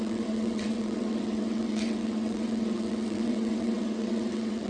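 A steady low hum with several overtones, unchanged throughout. A couple of faint clicks of chewing come early on, and near the end a short falling hum of a voice, as of someone tasting food.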